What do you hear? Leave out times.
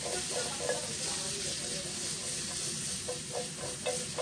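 Red bell pepper pieces sizzling in a non-stick frying pan over a gas flame.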